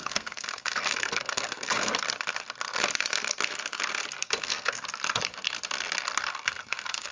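Clear plastic packaging tray crinkling and crackling with rapid clicks and snaps as an action figure is pulled out of it.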